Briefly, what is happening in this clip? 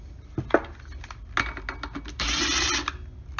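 Loosened bolts being taken out of a snowmobile primary clutch cover: light metal clicks as they are handled, and two short rasping bursts.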